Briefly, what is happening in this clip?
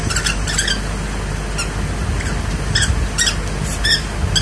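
Lutino cockatiel singing.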